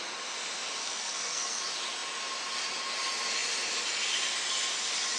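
Shinkansen bullet train running: a loud, steady rush of wheel and air noise that grows slightly louder in the second half.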